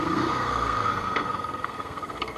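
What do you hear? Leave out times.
Royal Enfield Standard 350's single-cylinder engine running, heard faintly, its low note swelling a few times.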